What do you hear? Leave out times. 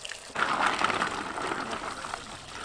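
Snail shells clattering and clinking against each other and the aluminium basin as handfuls are stirred and scooped under running tap water, in irregular sharp knocks over the steady splash of the water.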